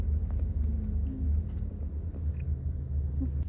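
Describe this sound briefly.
Low, steady rumble of a car heard from inside its cabin as it drives along.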